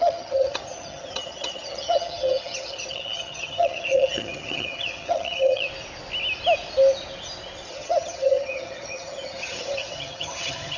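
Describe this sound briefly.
Birds chirping.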